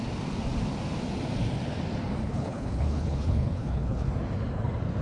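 Steady rush of churning water along the bank, with wind buffeting the microphone in uneven low gusts, one stronger gust about two and a half seconds in.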